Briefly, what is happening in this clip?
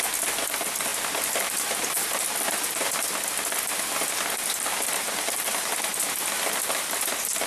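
Steady rain falling on rattan leaves.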